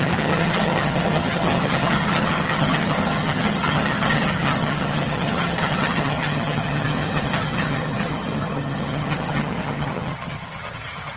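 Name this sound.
steam train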